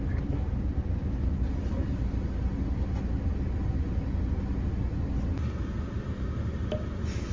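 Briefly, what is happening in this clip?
Car cabin road noise.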